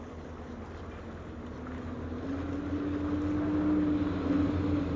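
Motorboat engine running, a steady hum that grows louder and rises slightly in pitch about halfway through.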